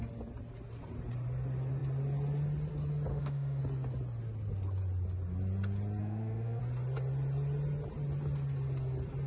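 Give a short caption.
Lotus Elise's four-cylinder engine heard from inside the cabin during a timed autocross run, revving up under throttle and dropping away off throttle over and over as the car works through the cones. Its pitch jumps abruptly a couple of times, as at a gear change.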